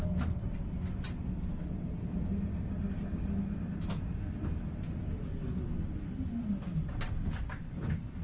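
Siemens Combino tram running on its rails with a steady low rumble and scattered clicks of the wheels over rail joints. Its motor whine falls in pitch about four and a half to six and a half seconds in as the tram slows, and a brief wavering tone comes near the end.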